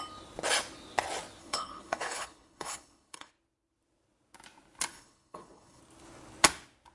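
Knife blade scraping diced onion off a plastic cutting board into a bowl in quick repeated strokes, a few of them drawing a light ring from the bowl. After a brief gap come a few sharp knocks, the loudest near the end as the board, knife and tomatoes are set down on the counter.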